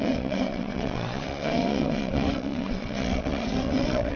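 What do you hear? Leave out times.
Apollo RFN electric dirt bike's motor whining under throttle.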